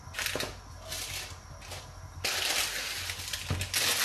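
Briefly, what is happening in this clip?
Butter sizzling in a nonstick frying pan.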